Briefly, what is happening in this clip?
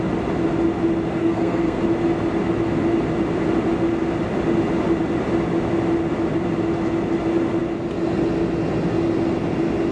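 Boeing 747-400's turbofan engines running at idle, heard from inside the cabin as the jet taxis: a loud, steady drone with a constant low tone.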